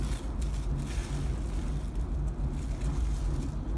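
Plastic cling wrap crinkling in irregular bursts as it is peeled off a log of cookie dough, over a steady low hum.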